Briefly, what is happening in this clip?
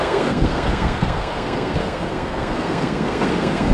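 Sea surf washing and breaking over the concrete tetrapods of a breakwater, with wind buffeting the microphone.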